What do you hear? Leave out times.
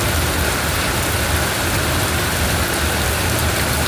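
Heavy rain falling on a wet street and pavement: a steady, even hiss of downpour.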